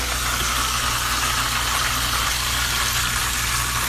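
Hot canola oil bubbling in a deep fryer, a steady hiss, with a low steady hum underneath.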